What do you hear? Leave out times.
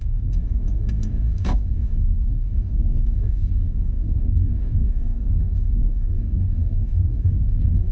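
Steady low rumble of a car on the move.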